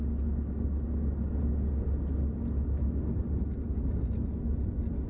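Steady low road and engine rumble heard inside the cabin of a moving car, with no sharp events.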